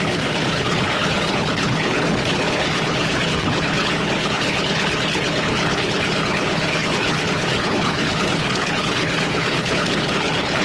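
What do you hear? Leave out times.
Left Shvetsov ASh-82T twin-row radial piston engine of an Ilyushin Il-14T running steadily on a ground run, holding an even speed with no revving up or down.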